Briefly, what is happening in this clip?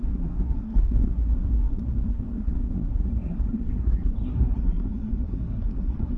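Motor vehicle engine running steadily as it drives along a road, over a low rumble.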